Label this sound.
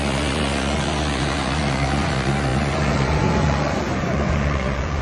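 tractor engine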